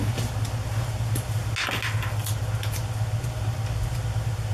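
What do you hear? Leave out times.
Washi tape and paper being handled on a cutting mat: scattered short rustles, scrapes and light taps as tape is pulled from its roll and pressed onto a paper journal page. A steady low hum runs underneath.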